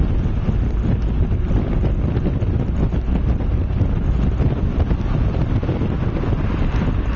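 Loud, steady wind buffeting on the microphone over the road rumble of a moving car.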